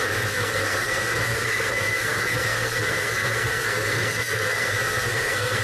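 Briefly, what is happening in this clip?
Harsh noise wall: a dense wall of distorted static, very loud and unchanging, with a low rumble under a harsh hiss.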